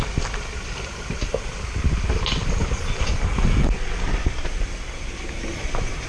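A pickup truck crawling down a rocky off-road track: a low engine rumble mixed with wind on the microphone. Small clicks run through it, and there is one sharp knock about three and a half seconds in.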